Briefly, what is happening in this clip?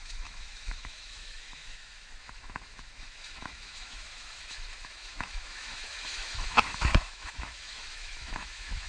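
Sea water washing and gurgling over a rocky reef shelf.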